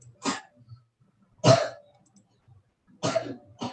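A person coughing four short times into a video-call microphone. The second cough is the loudest.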